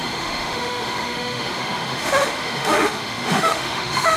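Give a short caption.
AMZChef horizontal slow masticating juicer's motor running while celery is fed in.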